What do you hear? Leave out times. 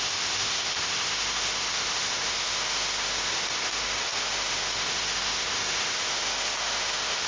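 Curry paste and chopped garlic frying in hot oil in a pan: a steady sizzle with scattered small pops and crackles.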